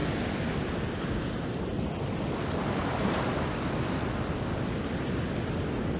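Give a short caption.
Rough ocean surf breaking over a rocky shore.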